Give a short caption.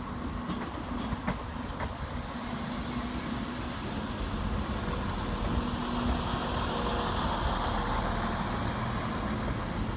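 ScotRail Class 170 Turbostar diesel multiple unit running past at close range, its underfloor diesel engines giving a steady hum over the rumble of wheels on the rails.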